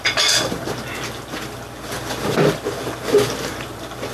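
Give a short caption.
Irregular light clinks and knocks of dishes and utensils being handled at a meal.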